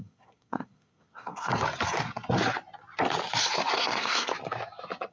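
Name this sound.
book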